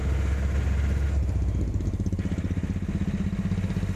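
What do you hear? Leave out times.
Motorcycle engine running on the move.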